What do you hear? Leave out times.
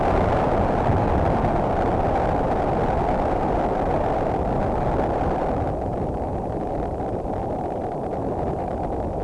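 Loud, steady rush of wind buffeting the camera microphone while snowboarding downhill, a dull roar with no distinct events.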